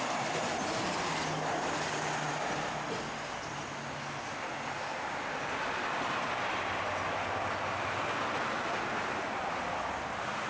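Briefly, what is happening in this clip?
Road traffic passing on a residential street, including a 2018 KME Severe Service fire pumper driving by without its siren.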